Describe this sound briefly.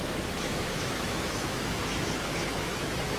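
Steady rushing of a waterfall and the whitewater churning below it.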